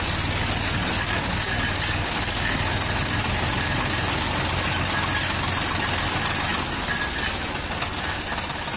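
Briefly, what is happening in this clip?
Tractor engine running steadily with a low drone as the tractor drives along a dirt track.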